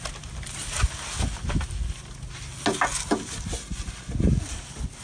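Thin wooden sticker strips handled and set down across freshly sawn boards on a pallet: a few light wooden knocks and clacks, spaced a second or two apart.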